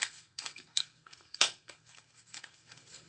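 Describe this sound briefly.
A cardboard colour-pencil box being handled and opened: a run of light clicks and taps.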